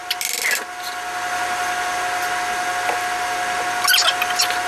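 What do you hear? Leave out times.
Steady electric motor hum with a single clear tone, with scattered clinks and scrapes of a metal beater against a steel mixing bowl.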